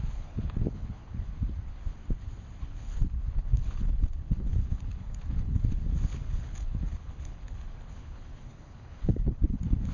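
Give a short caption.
Digging a plug out of grassy turf with a hand digger and bare hands: irregular scraping, tearing roots and crumbling dirt close to the microphone, with wind rumbling on the mic.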